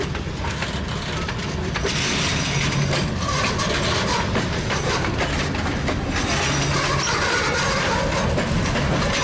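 Freight train of covered hopper cars rolling close past, loud, with steel wheels clattering over the rail joints. The sound cuts off suddenly near the end.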